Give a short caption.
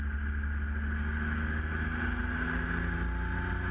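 Triumph Tiger Explorer 1200's three-cylinder engine running on the move, under heavy wind rumble on the microphone.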